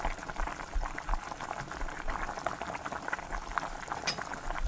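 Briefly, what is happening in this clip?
Kitchen cooking sounds.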